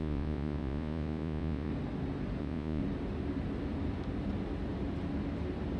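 Bersi B2000 air scrubber's fan running steadily: an even rush of moving air with a low hum underneath.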